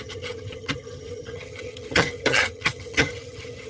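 A spatula knocking and scraping against a tawa (flat griddle) while a chapati is turned, with several sharp clinks, the loudest about two to three seconds in, over a faint steady hum.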